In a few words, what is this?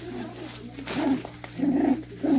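puppy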